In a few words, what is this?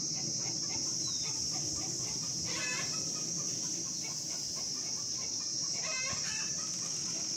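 chicken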